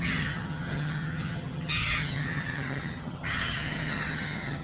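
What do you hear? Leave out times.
Red-billed gulls calling.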